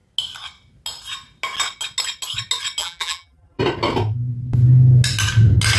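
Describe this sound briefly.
Metal spoon clinking and scraping against glass and ceramic bowls while diced vegetables and chopped egg are spooned into a glass salad bowl: a long run of short, separate clinks and scrapes.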